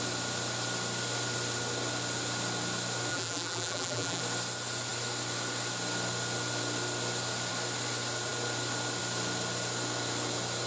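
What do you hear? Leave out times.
Electric belt grinder running steadily while a small steel FAL rifle gas plug is ground on it, cutting the V-notch over its vent hole. The motor's steady hum sits under a continuous grinding hiss.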